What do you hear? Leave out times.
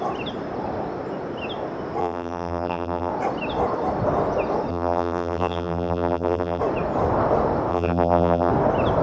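Outdoor field ambience: a steady noisy hum with many short, scattered bird chirps over it.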